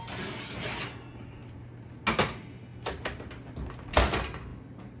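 A lidded stainless-steel pot is lifted out of the oven and set down on a gas range's grates: a brief rushing noise, then a few sharp metal knocks, the loudest about four seconds in.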